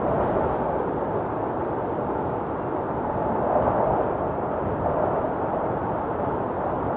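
Tornado wind rushing steadily as a loud, even, dense noise.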